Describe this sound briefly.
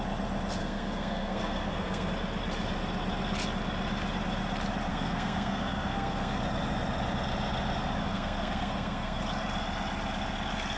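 Caterpillar D9N crawler dozer's V8 diesel engine running steadily.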